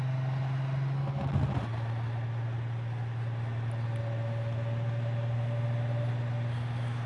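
2019 Honda Gold Wing Tour DCT's flat-six engine running at a steady cruise, a constant low drone under wind and road noise, with a brief change in the drone about one and a half seconds in.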